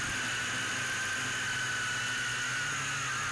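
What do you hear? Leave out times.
Motor and propeller whine of an FPV model plane, heard from its onboard camera, with rushing air noise. The whine holds a steady pitch that drifts slowly up and down with the throttle.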